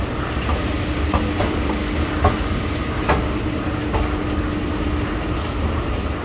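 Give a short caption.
Railway station ambience.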